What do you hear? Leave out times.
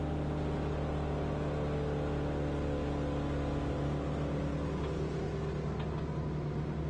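A machine's engine running steadily at a low pitch.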